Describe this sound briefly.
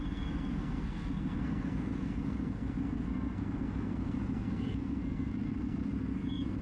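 Sport motorcycle engines running steadily at road speed during a group ride, heard from the rider's own bike as a continuous low drone.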